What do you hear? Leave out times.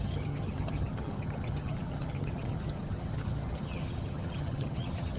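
Small birds chirping, short high notes and quick slurred whistles scattered throughout, over a steady low rumble.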